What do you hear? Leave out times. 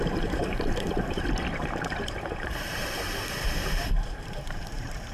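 Scuba regulator breathing heard underwater.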